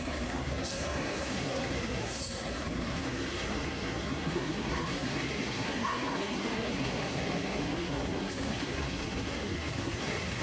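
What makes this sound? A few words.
freight train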